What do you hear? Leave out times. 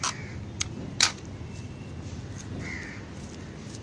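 Newspaper crinkling and rustling as hands press and fold it over a thin stick kite frame.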